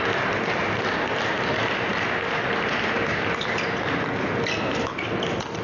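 Table tennis rally with sandpaper rackets: sharp clicks of the ball off the bats and table, starting about three and a half seconds in, over the steady hum of a large hall.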